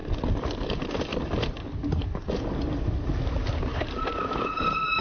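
Specialized Stumpjumper mountain bike riding over a rough dirt trail: tyre noise, knocks and rattles, with wind buffeting the microphone. Near the end a steady high squeal lasts about a second, typical of the disc brake under braking.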